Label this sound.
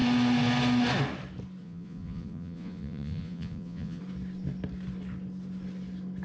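blender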